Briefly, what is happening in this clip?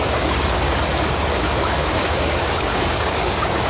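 Shallow mountain river flowing over stones: a steady, even rush of running water.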